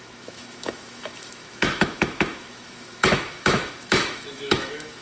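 A wooden spoon knocking against the rim of a mixing bowl to shake off mashed potatoes: four quick taps a little past halfway, then four louder, slower knocks.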